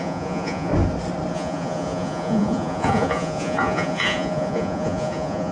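Salad servers knocking and clinking against white ceramic serving dishes as salad is lifted from a bowl onto a plate: a few light, scattered clinks, the loudest about three and a half seconds in.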